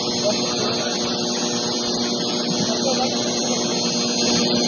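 Steady electrical hum with a thin high-pitched whine above it, over faint background noise; nothing stands out.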